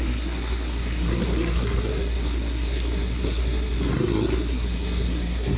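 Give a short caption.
A domestic cat purring steadily, close up.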